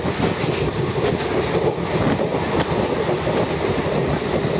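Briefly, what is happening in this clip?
Train running steadily along the track, heard from on board: a continuous loud rumble and rattle of the carriage and its wheels on the rails.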